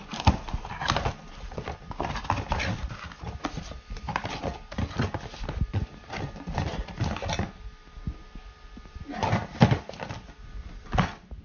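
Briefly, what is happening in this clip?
Cardboard boxes being handled and shifted by hand: repeated bursts of rustling and scraping cardboard with dull thunks, in a small room.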